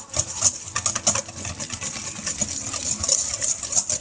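Eggs and grated pecorino being beaten by hand in a stainless steel bowl: a quick, irregular run of utensil clicks and scrapes against the metal, several a second.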